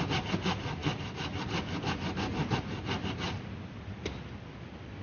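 A blade worked back and forth across a wooden upright pole, cutting a groove for cordage to sit in: quick, even scraping strokes, about five a second, that stop about three seconds in. A single light click follows a moment later.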